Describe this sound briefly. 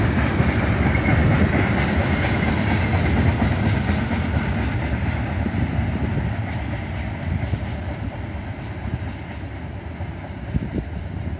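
Freight train of tank cars and boxcars rolling past at speed.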